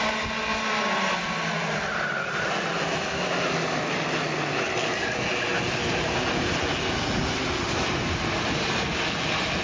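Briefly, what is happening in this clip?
A pack of Raket racing karts, their small two-stroke engines whining together as they lap the track.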